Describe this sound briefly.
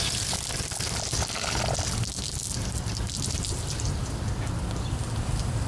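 Water running out of the open bleed valves on a backflow test kit's differential pressure gauge, purging air from the test hoses.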